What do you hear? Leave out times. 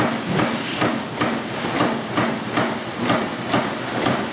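Amada Pega 244 CNC turret punch press running.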